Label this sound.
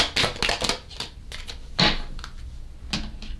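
playing cards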